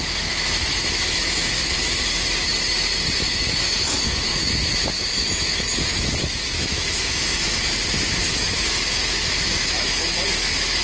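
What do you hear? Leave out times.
Heavy diesel truck engine idling steadily, most likely the recovery low-loader's tractor unit, with a constant low hum.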